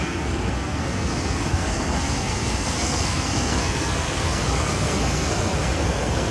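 Steady rushing of hurricane wind and rain, with wind buffeting the phone's microphone and a stronger gust rumbling in near the end.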